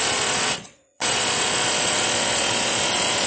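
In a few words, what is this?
air hammer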